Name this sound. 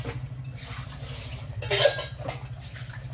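dishes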